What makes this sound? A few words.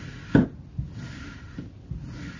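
knife cutting sand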